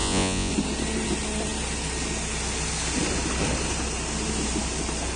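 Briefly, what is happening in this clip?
Concrete pump running, with a steady hissing rush and engine hum as concrete is delivered through the pipe into the wall formwork.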